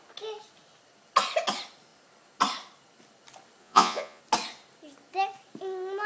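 A few loud coughs in the middle, between short snatches of a child's singing at the start and end.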